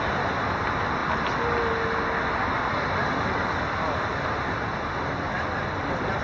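Steady road traffic noise from cars and a motorcycle passing along a city street.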